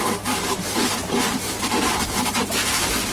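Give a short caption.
Hand and cloth rubbing finishing oil into a turned honey locust wooden bowl: soft, irregular wiping and rubbing strokes.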